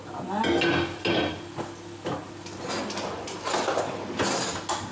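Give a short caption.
Kitchenware clattering as a baking dish of roasted vegetables is set down and handled on a kitchen worktop.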